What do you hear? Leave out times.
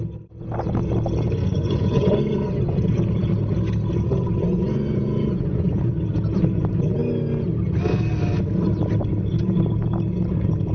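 Meridian 341 motor yacht's inboard engines running with a steady low rumble as the boat moves slowly out of its slip, the propellers churning the water.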